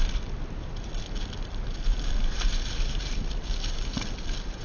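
Dry leaf litter rustling and crunching in irregular bursts as someone moves through it, loudest in the middle.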